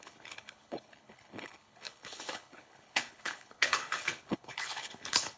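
A folded paper CD booklet is pulled from a plastic jewel case and unfolded by hand: faint small clicks at first, then several bursts of paper rustling in the second half, the loudest near the end.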